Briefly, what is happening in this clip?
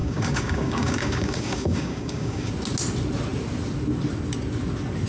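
Pen on workbook paper: light scratching strokes and small taps while writing.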